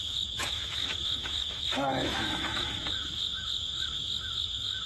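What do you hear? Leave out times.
Steady, pulsing high-pitched chorus of insects chirring.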